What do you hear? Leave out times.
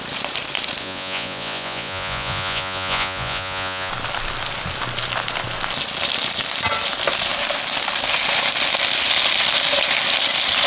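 Marinated beef pieces frying in olive oil in a stainless steel sauté pan over low heat, sizzling. The sizzle grows louder in steps as more meat goes in, with chopsticks and tongs clicking against the pan now and then.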